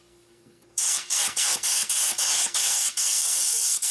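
Compressed-air blow gun blasting air through a waterjet cutting head's nozzle to clear a clog. A loud hiss starts about a second in, first in quick short bursts, then held steady; the air getting through is the sign the line is clear.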